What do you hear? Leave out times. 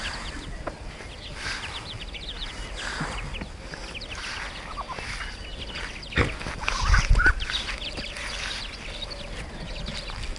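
Brood of Muscovy ducklings peeping: a faint, continual stream of short, high chirps from many chicks at once.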